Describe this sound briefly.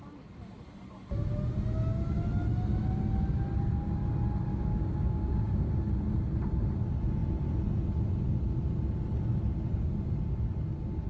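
Jet airliner engines heard from inside the cabin at a window seat.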